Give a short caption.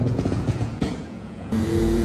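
Infiniti G37's VQ37 V6 through a loud aftermarket exhaust, revving hard.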